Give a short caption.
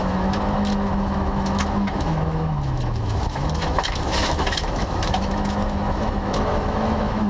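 Rally car engine heard from inside the cabin, running hard under load. Its note falls and climbs again several times as the driver lifts and reaccelerates. Gravel crunches and stones clatter against the car's underside throughout.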